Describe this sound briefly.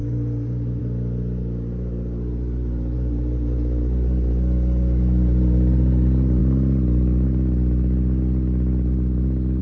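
Kawasaki ZX-10R's inline-four engine idling steadily, with a gentle rise and fall in loudness.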